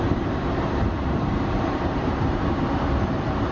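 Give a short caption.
Steady cockpit noise of an Embraer KC-390 taxiing: its two IAE V2500 turbofan engines running at taxi power, a constant dense noise with a few steady hums and a low rumble underneath.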